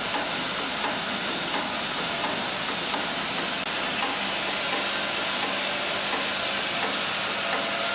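Cable clip assembly machine running, its vibratory bowl feeder rattling a load of plastic cable clips: a steady, dense clatter with a faint low hum.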